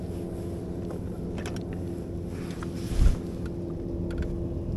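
Electric bow-mounted trolling motor humming steadily in one held tone, with a single dull, deep thump about three seconds in.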